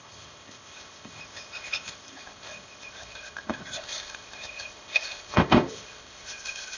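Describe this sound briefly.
A thin metal pick scraping and scratching inside the cast-iron body of a Stanley No. 5 bench plane, clearing out packed wood debris. There are a few sharp knocks.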